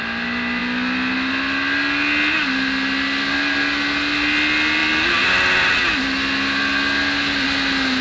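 BMW K1200S inline-four engine pulling hard on track, heard from the bike itself: its note climbs steadily and drops at gear changes about two and a half and six seconds in, then falls slowly as the bike eases off, with a short jump up in pitch near the end.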